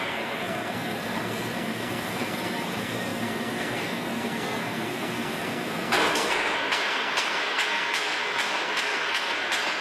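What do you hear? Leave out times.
An automatic ring welding machine runs with a steady hissing, crackling welding arc and rapid ticking.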